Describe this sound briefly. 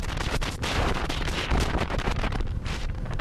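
Loud wind rushing over the microphone of a moving Ducati motorcycle, with the bike's engine and road noise low underneath.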